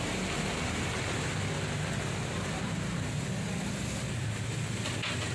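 Steady low rumble of road traffic, with no single vehicle standing out.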